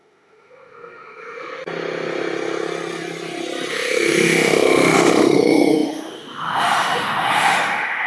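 A motor vehicle passing: engine noise swells to a peak about five seconds in, then fades, followed by a second, quieter rush of noise.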